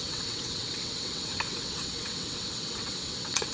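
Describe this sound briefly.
Forest insects droning in a steady, even high-pitched chorus.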